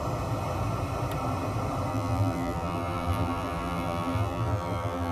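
Steady mechanical background hum and rumble, unchanging throughout, with a couple of faint light ticks.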